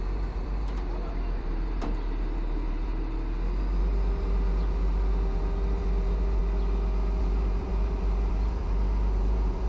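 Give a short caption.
Diesel engine of a truck-mounted crane running under load as it hoists a backhoe loader.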